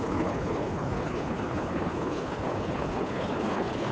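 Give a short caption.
Ocean surf breaking and washing up a beach.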